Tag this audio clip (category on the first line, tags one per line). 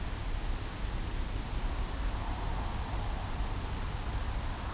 Soundscapes > Nature
meadow
alice-holt-forest
soundscape
phenological-recording
raspberry-pi
natural-soundscape
field-recording
nature